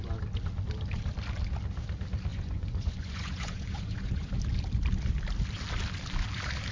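Muddy water sloshing, pouring and trickling through a fishing net as it is hauled in, with splashes getting busier about halfway through, over a steady low rumble.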